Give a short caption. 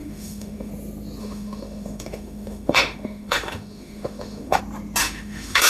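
Small hinged metal tin being handled and pried open: a handful of sharp metallic clicks and clinks.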